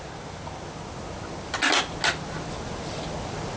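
A few sharp metallic clicks about two seconds in, a quick pair and then one more: the action of a Savage bolt-action rifle in .222 being worked as a round is readied.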